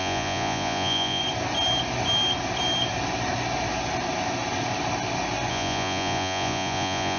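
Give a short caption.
Steady machinery hum of an industrial microwave grease reactor running.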